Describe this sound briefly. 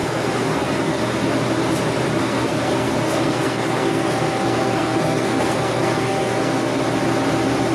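Steady even rush of a ventilation fan, with a faint steady hum under it.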